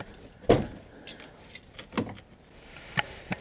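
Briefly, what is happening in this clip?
Scattered light metal clinks and knocks of hand tools and bolts while an ATV's skid plate is being unbolted and worked loose.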